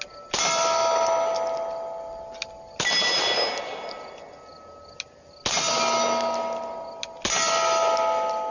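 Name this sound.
pistol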